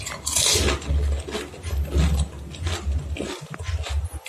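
A crisp phuchka (pani puri) shell crunching loudly as it is bitten, about half a second in, followed by softer wet chewing with small crackles and mouth clicks.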